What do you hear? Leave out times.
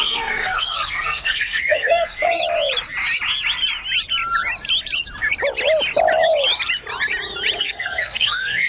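A dense chorus of songbirds singing at once: many overlapping whistled and chirped phrases, rising and falling in pitch.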